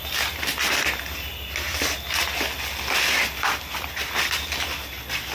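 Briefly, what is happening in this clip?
Dry corn husks being torn and peeled off harvested cobs by hand, making irregular crackling rustles with a few sharp snaps.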